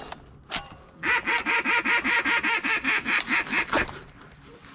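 A run of about fourteen quick, evenly spaced mallard-style quacks, about five a second, lasting close to three seconds. Before the quacks come two sharp clicks, the louder one a little under a second in.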